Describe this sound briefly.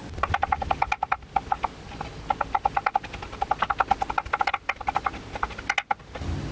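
Kitchen knife chopping onion on a wooden cutting board.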